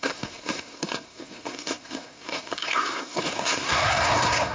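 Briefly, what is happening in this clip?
Clicks and knocks of the controls being handled on a cold Polaris Trail Boss 250 quad.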